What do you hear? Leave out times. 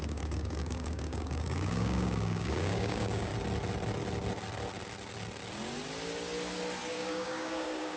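Drag-radial race cars at full throttle, loud engine note climbing in pitch again and again as they pull through the gears.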